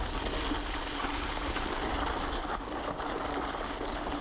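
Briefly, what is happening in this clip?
Mountain bike rolling fast over a dry, stony track: wind rushes over the microphone and the tyres and bike rattle over loose stones with a steady run of small clicks.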